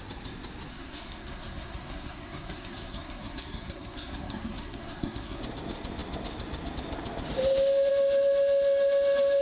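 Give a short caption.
10¼-inch gauge 4-4-2 steam locomotive running toward and past at close range, its exhaust and wheels on the rails making a steady noise that grows louder as it nears.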